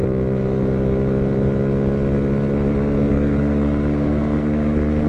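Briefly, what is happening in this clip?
Motorcycle engine heard from the rider's seat, pulling away and accelerating up through the gears.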